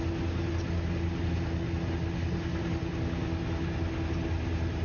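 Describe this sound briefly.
John Deere 630's two-cylinder engine running steadily while mowing with a LandPride finish mower. The tone stays even throughout.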